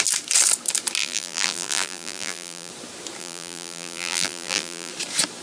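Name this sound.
card pack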